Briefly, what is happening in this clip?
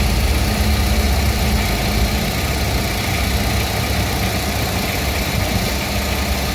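Car engine idling steadily while warming up on petrol, its LPG system not yet switched over to gas.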